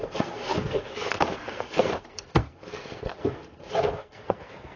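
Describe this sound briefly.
Backpack fabric and a packed tarp rustling and rubbing as hands press and adjust them under elastic bungee cord, in irregular handling noises.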